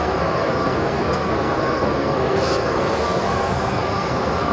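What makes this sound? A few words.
background noise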